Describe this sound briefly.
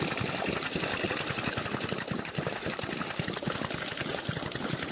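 Water pouring and splashing onto a small homemade wooden water wheel as it spins, its paddles slapping through the stream in a fast, steady patter.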